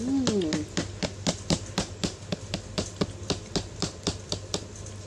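Sharp, even tapping, about four taps a second, which stops near the end. A short hum that rises and falls is heard in the first second.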